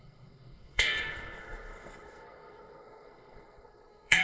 Sound effects > Other
waterphone tapping Jan172026
One minute of tapping sounds on the Waterphone. The Standard model, (e.g. not the "Whaler") built and signed in Hawaii by the patent-holder Richard A. Waters, the year 2000. Patent no. 3896696 Recording with standard mics on the Zoom H6.
waterphone, ambient, percussion